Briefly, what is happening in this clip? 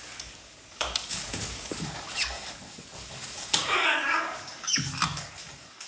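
Pet parrots scrabbling about on perches and toys: scattered taps and clicks.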